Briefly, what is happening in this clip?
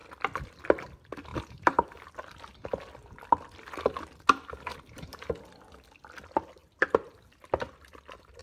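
A spoon stirring cheese tortellini through a thick, creamy tomato sauce in a deep pot.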